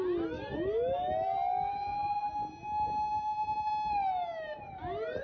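Fire engine siren wailing slowly: the pitch holds high, falls for about a second and a half, climbs back and holds, then falls again near the end. Fainter, quicker rising sweeps of a second siren overlap it near the end.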